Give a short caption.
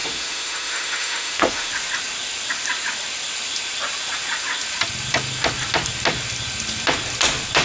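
Hammer driving nails into wood.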